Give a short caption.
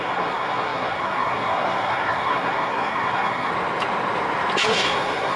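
Truck engine idling steadily.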